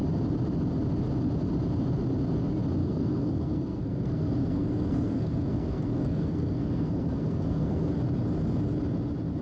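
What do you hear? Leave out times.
Boeing 737-800's CFM56-7B jet engines and airflow heard inside the passenger cabin as a steady, loud rumble.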